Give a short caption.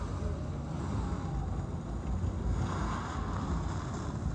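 1978 Porsche 911 SC's air-cooled flat-six revving hard as the car accelerates away and is driven around a tight course of cones, the engine note rising and falling with the throttle.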